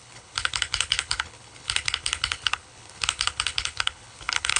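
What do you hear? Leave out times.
Mechanical keyboard fitted with Akko Jelly Pink linear switches being typed on: bursts of rapid key clacks with short pauses between them.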